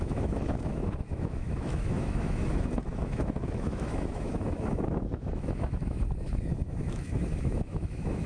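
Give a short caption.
Wind buffeting the microphone of an action camera on a mountain bike riding fast down a dirt trail. Under the wind, tyres run over dirt and the bike rattles with a steady stream of small knocks from bumps.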